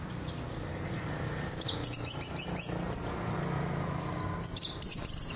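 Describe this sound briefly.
Orange-headed thrush singing in the rapid, chopped 'trotol' style.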